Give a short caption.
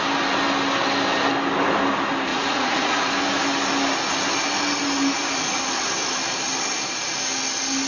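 Automatic wood lathe cutting a spinning wooden spindle.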